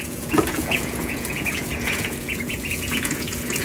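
A brood of ducklings peeping: many short, high peeps scattered throughout, over scratchy rustling as they move about in straw bedding.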